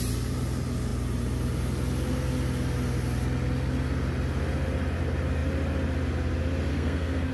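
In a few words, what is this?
dump truck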